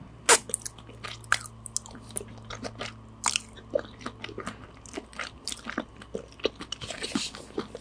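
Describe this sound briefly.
Close-miked binaural chewing of sushi rice with raw salmon and fish roe.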